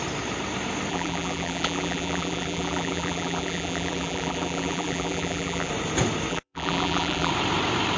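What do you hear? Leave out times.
Hino FM 260 TI truck's diesel engine running steadily at idle.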